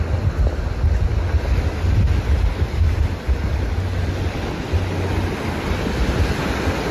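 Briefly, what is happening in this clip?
Small sea waves washing in and drawing back over a sandy beach, with wind buffeting the microphone in gusts.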